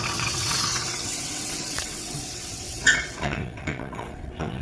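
Open bathroom faucet hissing as air rushes in to break the vacuum in a drained hot-water riser. A brief sharp sound stands out about three seconds in.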